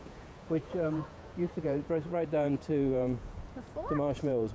Efford Walk Two: Why Efford is called Efford - Why Efford is called Efford